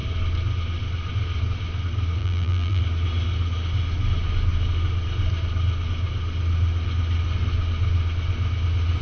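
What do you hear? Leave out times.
An engine idling steadily.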